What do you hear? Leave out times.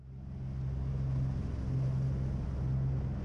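Motorboat engine running steadily at speed, a constant low hum, under the rushing of the wake and wind on the microphone, heard from aboard the boat.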